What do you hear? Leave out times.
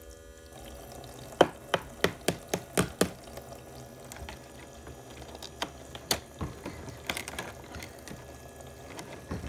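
Water running from a toy play sink's faucet into its plastic basin.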